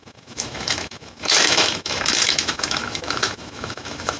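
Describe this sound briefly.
Small plastic bag of mica powder crinkling as it is handled, pinched open and shaken out over a cup.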